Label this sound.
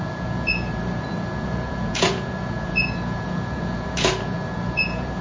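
camera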